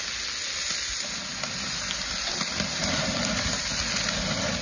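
Bacon strips sizzling on the hot grate of a charcoal kettle grill, a steady hiss. A low rumble builds underneath from about a second in, and a few light clicks come as tongs turn the strips against the metal grate.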